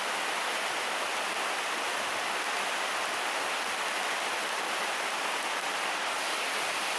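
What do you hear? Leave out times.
Waterfall rushing: a steady, even hiss of falling water that holds the same level throughout.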